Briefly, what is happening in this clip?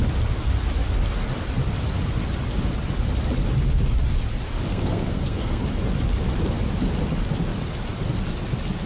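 Steady rain.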